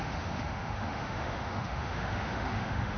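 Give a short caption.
Road traffic on a city street.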